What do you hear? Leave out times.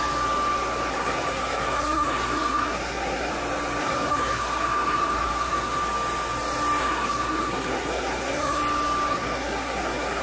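Handheld hair dryer running steadily: a rush of air with a constant high whine, its level wavering slightly as it is moved through the hair.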